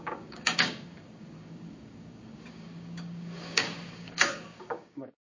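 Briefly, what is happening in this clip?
Scattered light clicks and knocks of hand work on a Zebra 140Xi4 label printer's printhead assembly, over a faint steady low hum.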